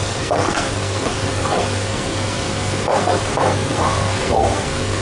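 Knocks and scrapes of a large, solid chew bone against a hard laminate floor as a puppy gnaws at it and pushes it about, coming in short irregular clusters about half a second in and again around two and a half to four and a half seconds in.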